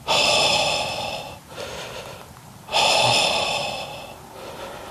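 A man's two long, heavy breaths close to the microphone, about three seconds apart: a hunter catching his breath in excitement just after shooting a buck.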